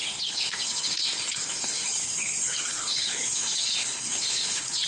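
Dawn chorus of small birds: many short scattered chirps over a steady high hum of insects, with one sharp tick about a second in.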